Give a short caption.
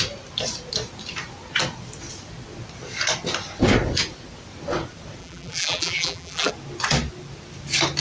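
Playing cards being dealt from a deck and laid down on a table one at a time: soft, irregular snaps and slaps of cards coming in small clusters with short pauses between.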